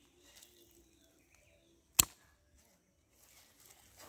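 Hand pruning shears snapping shut through a pumpkin's stem: one sharp click about two seconds in, followed near the end by a soft rustle of vines and leaves as the pumpkin is handled.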